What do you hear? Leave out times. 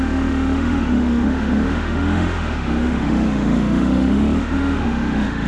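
2001 KTM EXC 400 dirt bike's four-stroke single-cylinder engine running, its pitch wavering up and down with the throttle.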